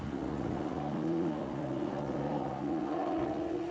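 Diesel locomotive's air horn sounding a held chord of several notes, swelling and easing a few times, then cutting off abruptly at the end.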